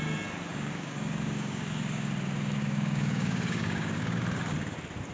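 Motorcycle engine running close by, its note swelling a little toward the middle and then easing off, and fading about four and a half seconds in.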